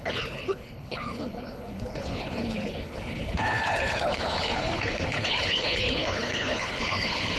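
Low audience chatter, then, about three seconds in, a woman begins singing, holding long notes that slide and waver with vibrato.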